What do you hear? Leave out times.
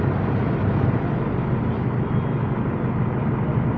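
Steady low rumble of an engine running nearby, without a break.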